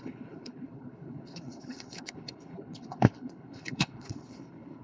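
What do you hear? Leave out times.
A trading card being handled and slid into a rigid clear plastic top-loader: light scraping and rustling of card and plastic.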